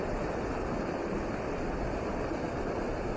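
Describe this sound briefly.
Shallow, rocky mountain trout stream running over rocks: a steady, even rush of water.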